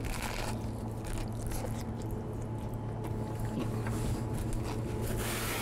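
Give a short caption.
A person biting into and chewing a BBQ chicken slider topped with crispy fried onion rings.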